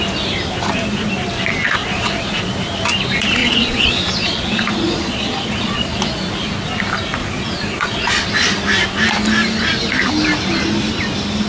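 Plastic lids of an ice lolly mould being pressed on and snapping into place: a series of sharp clicks, the loudest about eight seconds in. Birds chirp faintly in the background.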